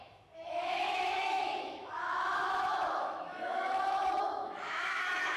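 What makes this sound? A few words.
children chorus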